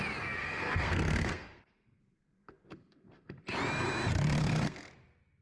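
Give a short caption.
Cordless impact wrench running wheel nuts onto a tractor wheel hub.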